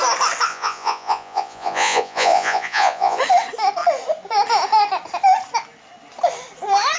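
Twin toddlers laughing at each other in a quick run of short, high-pitched giggles and belly laughs, with a brief lull about five and a half seconds in.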